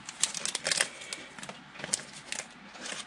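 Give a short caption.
Football trading cards being handled and sorted by hand.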